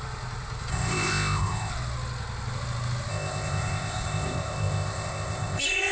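Motorcycle engine idling with a low pulsing rumble, revved briefly about half a second in. Near the end a sudden steady high-pitched tone cuts in over it.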